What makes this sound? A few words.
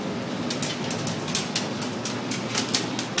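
dog claws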